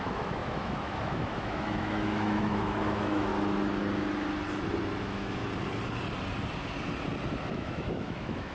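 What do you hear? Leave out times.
Boeing 737 Classic's CFM56 turbofan engines at takeoff thrust during the takeoff roll and liftoff: a loud, continuous jet rumble and roar that eases slightly as the aircraft moves away.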